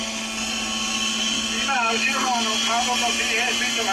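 Kyosho Caliber 60 radio-controlled helicopter in flight, its O.S. 61 WC glow engine and rotors running with a steady drone, heard through a TV set playing back an old videotape. Voices talk over it from about two seconds in.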